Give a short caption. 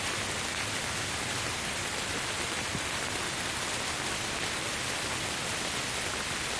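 Steady rain falling and splashing on hard ground, with a few sharper single drop hits.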